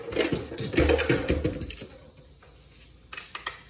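Handling noise close to the microphone: clattering and knocking for about two seconds, then a few light clicks.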